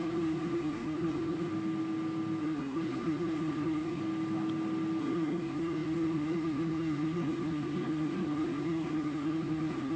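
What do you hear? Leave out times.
Steady drone inside the cabin of a Boeing 777-200 taxiing after landing: the engines at idle, with a constant low hum and a fainter higher whine.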